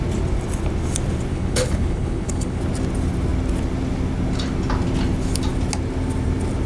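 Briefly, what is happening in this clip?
Room tone.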